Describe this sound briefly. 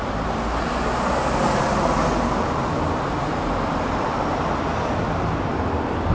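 City street traffic noise: a steady low rumble.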